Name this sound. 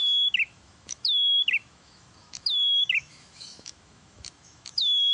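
bird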